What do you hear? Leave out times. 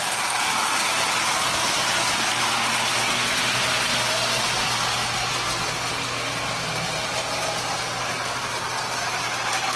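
Postwar Lionel O-gauge toy trains, including a 627 diesel switcher, running on three-rail tinplate track: a steady whir and rattle of motors and wheels over a constant low hum.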